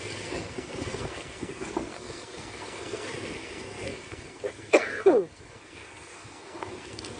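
Wind buffeting the microphone over sea waves, with a low steady hum underneath. About four and a half seconds in, a short, loud squeal falls sharply in pitch.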